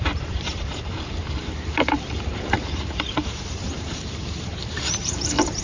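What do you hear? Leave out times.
Rustling and crackling of dry grass mulch and a plastic water bottle being handled as a bottle drip nozzle is pushed into the soil by a sapling.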